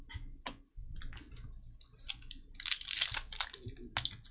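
Trading cards clicking and sliding against each other as they are handled, then a foil card pack wrapper crinkling and tearing open from about three seconds in.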